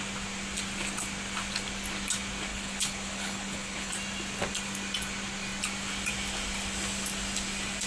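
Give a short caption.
Eating by hand from a steel bowl of watered rice: irregular small clicks from chewing and fingers working the rice, over a steady low hum.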